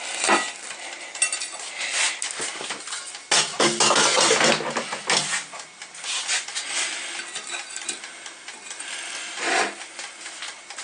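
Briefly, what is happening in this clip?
Light clinks and knocks of a plate and utensils being handled at a table.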